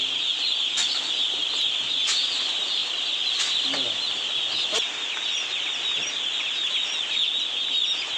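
Dense chorus of hundreds of day-old chicks peeping, many short high chirps overlapping into one continuous chatter. Four light clicks come at even spacing in the first half.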